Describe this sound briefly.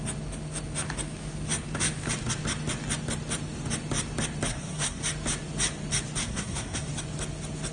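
Soft pencil scratching on paper in rapid short hatching strokes as dark fur stripes are shaded in; faint.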